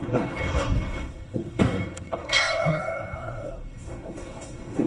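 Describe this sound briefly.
Knife cutting and scraping through a large fish on a cutting board while it is gutted: scattered knocks and rasps.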